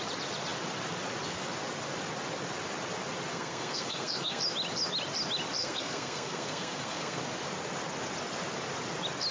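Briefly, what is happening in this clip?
Steady rushing of a river running over rapids.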